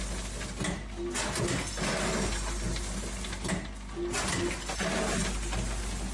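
Ilapak bagging machine running through its bagging cycle about every three seconds. Each cycle brings a quick run of sharp clacks, then a short rushing noise, over a steady low machine hum. Two cycles are heard.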